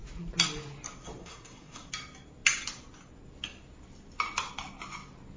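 Plastic and metal parts of a bullet mixer grinder clicking and clacking as they are handled and set down on a table: a series of irregular sharp knocks, about eight in all.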